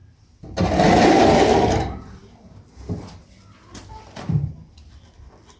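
Steel plastering trowel scraping and spreading wet plaster across a wall: one long loud stroke about half a second in that fades out, then a few faint short scrapes and taps of the trowel.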